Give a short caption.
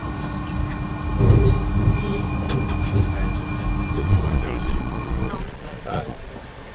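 Train noise.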